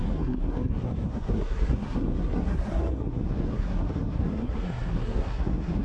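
Strong wind buffeting the microphone as a steady low rumble, with a 4WD's engine running underneath during a snatch-strap recovery on beach sand.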